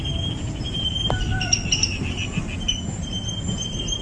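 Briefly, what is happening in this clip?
Crickets chirping in a steady, repeating high trill.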